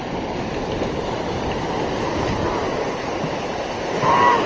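Shallow surf washing in: a steady rush of small breaking waves that swells about halfway through. A brief high-pitched vocal sound near the end.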